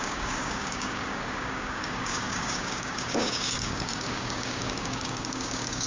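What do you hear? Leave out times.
Futaba S3003 hobby servos whirring as they drive the robot arm and rover base.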